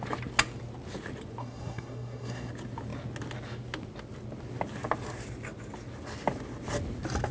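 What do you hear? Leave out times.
Hand work on spark plug wires in the engine bay: rubbing, scraping and small clicks as the boots are worked onto the plugs.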